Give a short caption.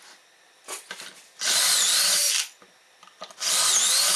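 Power drill boring pocket holes through a pocket-hole jig.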